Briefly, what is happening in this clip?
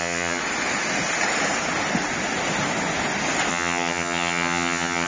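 Sea waves washing on the shore.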